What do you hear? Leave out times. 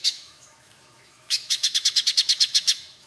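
Little spiderhunter singing.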